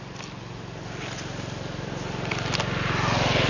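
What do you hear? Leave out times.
A motor vehicle passing on the road.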